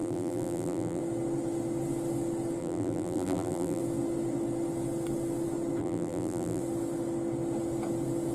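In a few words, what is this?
electric train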